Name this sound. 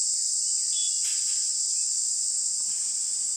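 insects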